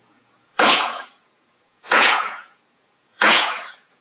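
Three strikes of a gavel on a desk, about a second and a quarter apart, each with a short ringing decay: the chair gaveling the hearing to order.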